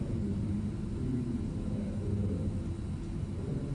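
Steady low rumble of lecture-hall room noise, with faint wavering murmur and no clear speech.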